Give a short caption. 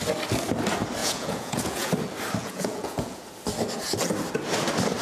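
Cardboard box being opened by hand: a cardboard cover and flaps scraping and rubbing, with a run of rustles and light knocks as the contents are handled.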